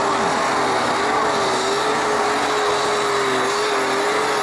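Super Stock pulling tractor's turbocharged, methanol-fuelled engine running flat out under load during a pull, a loud, steady note that wavers slightly in pitch.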